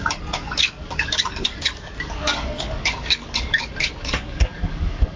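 Quick irregular clicks and taps of topping containers being shaken and knocked over a sweet martabak, over a steady low rumble.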